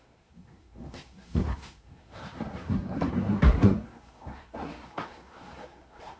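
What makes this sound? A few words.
handling noise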